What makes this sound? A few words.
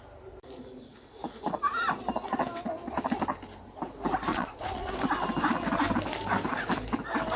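poultry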